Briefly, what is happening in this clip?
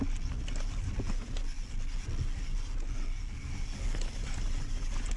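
Enduro mountain bike riding fast downhill over rough dirt and rock: steady wind rush and rumble on the microphone, with tyre noise and the rattle of the bike over the ground.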